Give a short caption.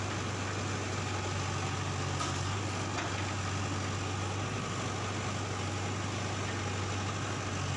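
JCB 3DX backhoe loader's diesel engine running steadily as the machine works at demolishing a building.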